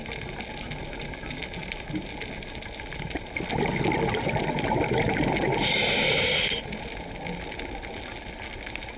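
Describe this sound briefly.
A diver breathing underwater through breathing apparatus.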